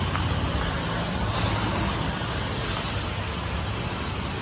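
Motor vehicle running: a steady low engine hum with continuous road noise.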